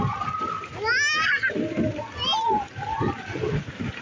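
Water splashing in a shallow pool as a small child slides off a water slide into it and children play in the water. Children's voices over it, loudest a high squeal about a second in, with a shorter high call a little later.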